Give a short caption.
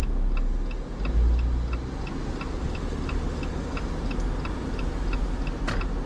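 Car driving, with a steady low rumble of road and engine noise.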